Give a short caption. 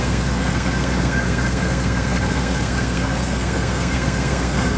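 Holder compact orchard tractor's diesel engine running steadily at working speed while mowing, with a thin steady high whine above the engine note.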